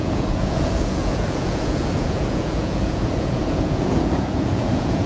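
Empty coal train's open cars rolling past close below, a steady noise of steel wheels on rail.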